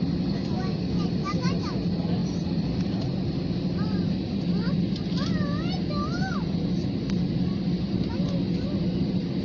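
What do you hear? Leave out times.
Steady low drone inside a jet airliner's cabin on the ground, from the engines and air-conditioning, with indistinct passenger voices in the background.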